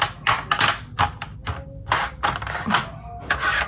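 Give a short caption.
Small clear plastic drill containers and their snap lids clicking and clattering on a table as round resin diamond-painting drills are poured into them and shaken.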